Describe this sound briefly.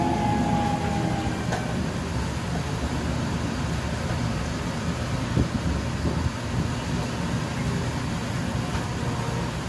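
373-series electric train heard from inside the passenger car.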